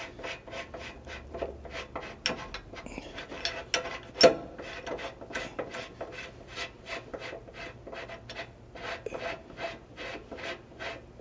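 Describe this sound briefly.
A 3/4-inch grade 8 bolt, coated in anti-seize, being threaded by hand up into a tire-carrier spindle.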